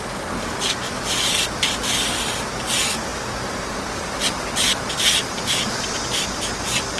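Pencil lead scratching across paper in a series of faint short strokes, some longer than others, as straight sail lines are sketched.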